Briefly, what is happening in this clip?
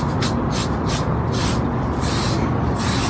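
Furminator deshedding tool's steel comb edge raking through a husky-shepherd dog's thick undercoat, pulling out loose dead hair.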